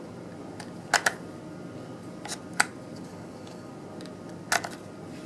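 Sharp plastic clicks from the Contour GPS 1400 camera's battery latch and battery compartment being worked by hand, a few snaps with the loudest about one, two and a half and four and a half seconds in.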